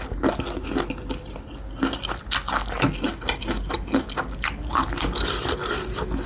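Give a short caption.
Close-miked chewing and crunching of a spicy horseshoe crab egg salad with shredded raw vegetables, many short crisp crunches, with metal fork and spoon clicking against a metal tray.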